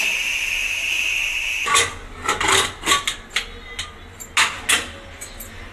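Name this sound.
pressure cooker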